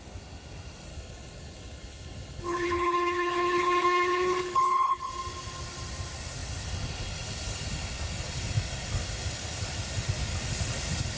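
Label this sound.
steam train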